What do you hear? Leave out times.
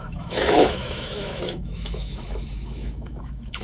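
Close-up eating sounds of people chewing and biting into chicken curry and rice eaten by hand: wet mouth smacks and many short sharp clicks.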